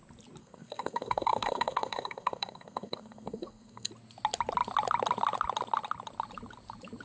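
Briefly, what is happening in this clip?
Wet ASMR mouth sounds made close to the microphone through a cupped hand.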